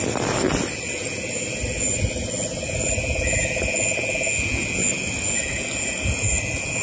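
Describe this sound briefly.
A night chorus of crickets and other insects.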